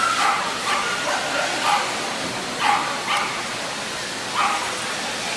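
Dogs barking and yipping: several short, irregular barks over steady background noise, the loudest about two and a half seconds in.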